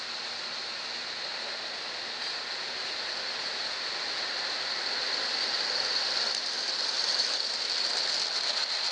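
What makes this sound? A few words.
model train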